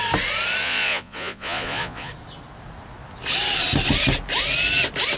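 Cordless drill driving screws through a vinyl fence post into the panel's rails. The motor whines for about a second at the start, runs again about three and a half seconds in, then gives several short bursts near the end.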